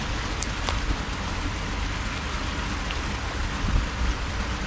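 Steady rushing hiss of water at a canal, continuous and even, with a low rumble under it.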